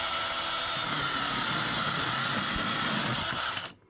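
ValueMax 20V cordless electric mini chainsaw with a 4-inch bar running at full speed while cutting through a wooden beam: a steady whine with the rasp of the chain in the wood. It stops suddenly about four seconds in as the cut finishes.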